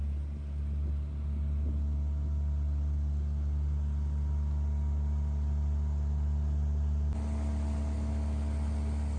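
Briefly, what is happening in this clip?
Outboard motor of a small open fishing boat running steadily at cruising speed, a loud constant drone, with a few brief rushes of wind or water noise.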